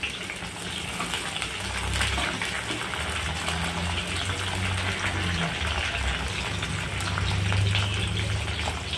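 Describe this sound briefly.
Green chillies frying with garlic and ginger in hot oil in a kadhai: a steady sizzle with many small crackles and pops.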